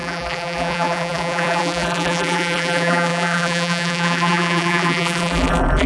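A distant engine drone that grows steadily louder, with a few low thumps in the last second.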